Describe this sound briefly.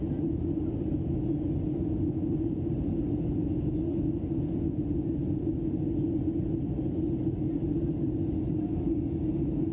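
Steady cabin noise of a Boeing 737 in flight on its descent: jet engine and airflow noise heard from inside the cabin, a constant low rumble with a steady hum.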